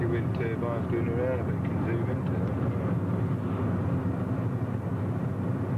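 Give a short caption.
Steady engine and tyre noise of a car driving at road speed, heard from inside the cabin.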